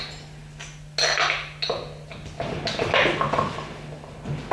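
A handful of light metal clinks and knocks as a bolt, washers and a small wheel are handled and fitted against a wooden frame, over a steady low hum.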